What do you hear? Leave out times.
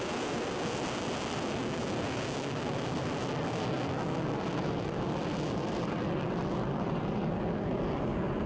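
F-35C Lightning II's single Pratt & Whitney F135 turbofan running in afterburner, a loud, steady jet rumble.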